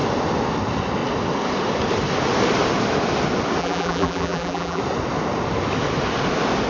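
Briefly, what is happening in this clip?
Small lake waves breaking and washing up a sandy shore among boulders.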